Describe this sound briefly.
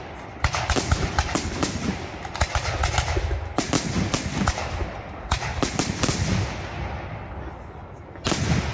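Aerial fireworks display.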